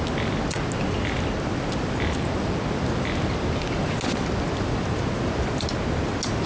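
A few sharp clicks and snaps from picking small wild fruits off their stalks and eating them: one a little under a second in, one around four seconds in, and a quick cluster near the end, over a faint steady background hiss.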